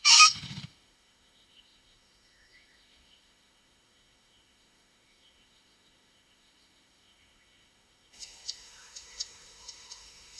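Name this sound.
pheasant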